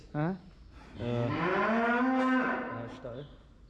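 A dairy calf moos once: one long call of about two seconds that rises in pitch and then holds.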